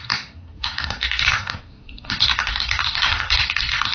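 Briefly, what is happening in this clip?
Fast typing on a DAGK Alloy40 Pro, an aluminium-cased 40% mechanical keyboard fitted with lubed Akko Wine White tactile switches: dense runs of keystrokes broken by short pauses.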